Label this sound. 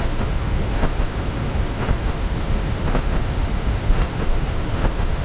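cricket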